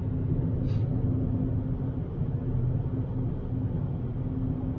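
Fiat Bravo 1.6 heard from inside the cabin while cruising: a steady low drone of engine and tyres on a snowy road. There is one brief, faint tick about half a second in.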